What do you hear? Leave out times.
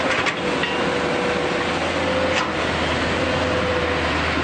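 JCB tracked excavator working: its diesel engine runs steadily under load with a steady whine, while the bucket scrapes through rocky soil and stones clatter and knock.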